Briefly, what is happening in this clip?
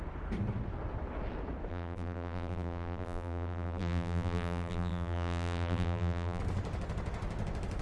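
Modern battle ambience: dense gunfire and machine-gun fire over a continuous low rumble of artillery and distant explosions.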